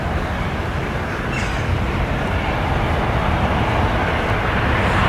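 Boeing 737-700's CFM56-7B turbofan engines on final approach, a steady rumble that grows louder as the jet comes closer, with a rising hiss near the end.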